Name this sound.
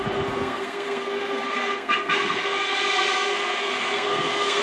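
steam whistle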